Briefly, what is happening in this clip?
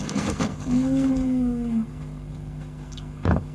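A person chewing a crunchy homemade cookie.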